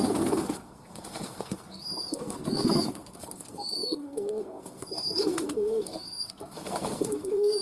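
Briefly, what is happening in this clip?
Fantail pigeons cooing over and over, low wavering coos from several birds.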